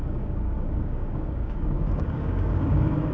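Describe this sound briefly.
Mercedes-Benz Citaro city bus's rear-mounted engine idling steadily at a stop.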